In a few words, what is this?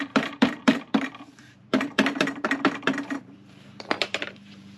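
muffler casing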